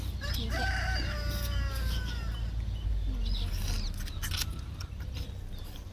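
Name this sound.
rooster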